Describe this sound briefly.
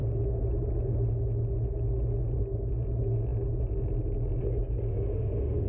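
Riding noise from a bicycle rolling along asphalt: wind buffeting the handlebar-mounted camera's microphone and tyre rumble, a steady low rumble with a constant hum.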